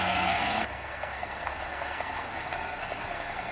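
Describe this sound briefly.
MAN trial truck's diesel engine working as the truck crawls over a dirt mound.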